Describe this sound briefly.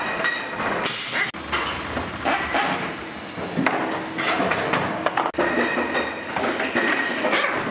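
Factory floor noise in a small-motor plant: a hiss that is strongest in the highs, with scattered clicks and knocks of metal motor parts being handled. The mix changes abruptly several times.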